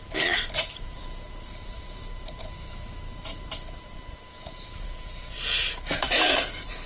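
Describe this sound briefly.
Sparse computer mouse clicks and scroll-wheel ticks close to the microphone.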